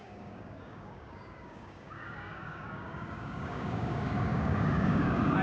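Amusement ride in motion: a short hiss of air just after the start, then a low rumble that grows steadily louder through the last few seconds, with riders shrieking over it.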